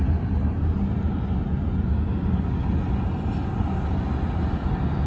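Steady road noise heard from inside a car driving on a freeway: a low, even rumble of the moving car.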